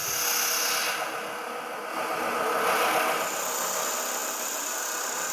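Belt-driven electric abrasive cut-off saw cutting through a metal bar: a loud, steady grinding with a lot of high hiss as the disc bites into the steel. It starts suddenly and eases for a moment near the end before biting again.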